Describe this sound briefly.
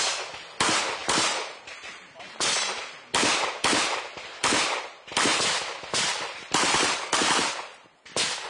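A pistol is fired rapidly over and over: about thirty sharp cracks, mostly in quick pairs with short gaps between groups.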